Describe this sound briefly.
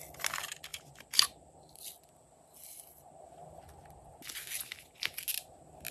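Handling sounds of small plastic and paper items.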